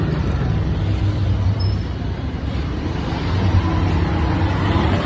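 Restored Honda CB100 motorcycle's single-cylinder engine idling steadily, starting abruptly just after the cut.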